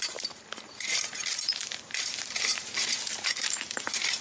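Dry gravel and small stones scraping and clinking as a metal knife blade and a gloved hand rake through them, in quick irregular scrapes and clicks.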